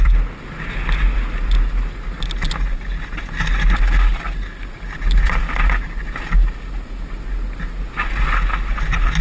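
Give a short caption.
Cube hardtail mountain bike riding fast down a dirt and loose-stone trail: tyre noise on the gravel, with frequent knocks and rattles as the bike takes bumps. A heavy low rumble of wind buffets the helmet-mounted camera throughout.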